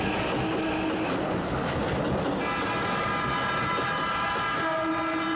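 Keikyu 1500-series electric commuter trains running through a level crossing, one passing close by as another approaches on the other track: a loud steady rumble of wheels on rails. Steady tones ring over it from about halfway through, which fits the crossing's warning alarm.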